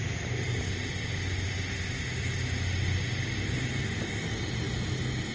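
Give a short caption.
TIG welding arc on 2-inch schedule 10 stainless steel pipe, burning at about 55 amps: a steady hiss with a low hum underneath, as filler wire is dipped into the keyhole of the root pass.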